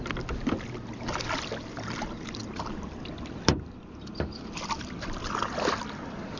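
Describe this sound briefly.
Water splashing and sloshing as a Murray cod held on a lip grip is lowered over the side of a boat and released, kicking in the water.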